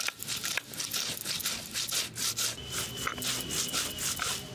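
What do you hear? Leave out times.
Stone roller (nora) grinding dried red chillies and whole spices on a flat grinding stone (shil): a gritty stone-on-stone scrape with crunching and crackling, in repeated uneven strokes.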